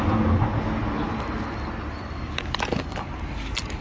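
A quick cluster of light clicks and knocks about two and a half seconds in, and one sharper click near the end, over a low steady background hum.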